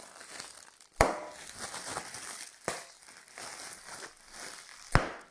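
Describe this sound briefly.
Plastic air pillows from parcel packaging are crinkled and squeezed by hand until they burst, with six sharp, loud pops in all.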